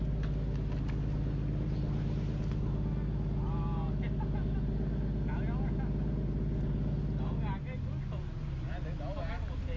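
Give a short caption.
Fishing trawler's inboard engine running steadily, a loud low drone with several held tones.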